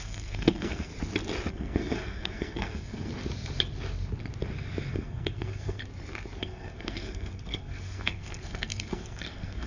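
Chewing a mouthful of flaky puff-pastry paneer patty close to the microphone, with many small crisp crackles of the pastry layers.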